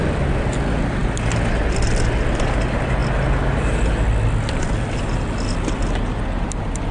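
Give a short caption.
Steady road traffic noise with a continuous low rumble, heard from a moving bicycle.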